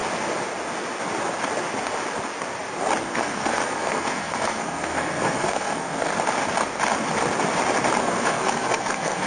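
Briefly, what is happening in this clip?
Water rushing past the hull of a sailing trimaran under way, with wind buffeting the microphone.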